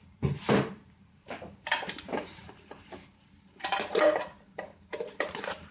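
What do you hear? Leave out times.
Cardboard box and clear plastic packaging being handled and pulled apart: irregular rustles, scrapes and clicks.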